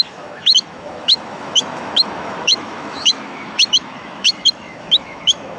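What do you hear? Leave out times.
Small songbird chirping at the nest.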